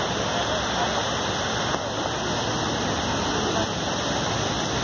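Steady rush of falling water from the World Trade Center memorial reflecting pool's waterfall, water pouring down the pool walls in an even, unbroken wash of noise.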